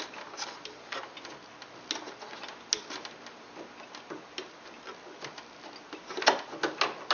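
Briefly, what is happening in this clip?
Mini tubing cutter being turned around a small copper refrigerant line to cut off its pinched section, giving irregular light clicks and ticks as it is worked around the tube in short turns.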